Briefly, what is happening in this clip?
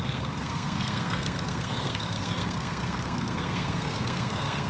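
Van's RV-8 aerobatic aircraft's piston engine and propeller running at display power overhead.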